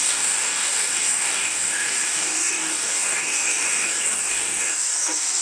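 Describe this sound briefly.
Handheld electric circular saw running under load, its blade ripping lengthwise along a hardwood plank, with a steady high motor and blade whine.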